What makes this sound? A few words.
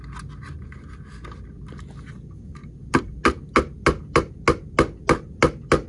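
tapping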